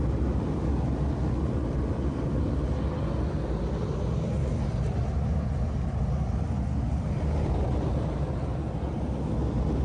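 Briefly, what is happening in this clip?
Loud rushing, rumbling air noise buffeting the microphone, swelling and easing.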